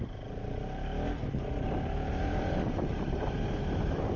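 Bajaj Pulsar RS200's single-cylinder engine pulling under acceleration, its pitch climbing and getting louder over the first three seconds.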